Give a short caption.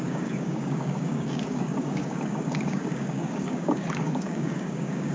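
Steady low rush of water and air around a Hobie PA12 kayak on the sea.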